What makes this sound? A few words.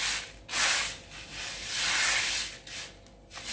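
rice winnowing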